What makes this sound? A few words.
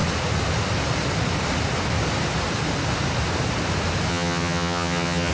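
waterfall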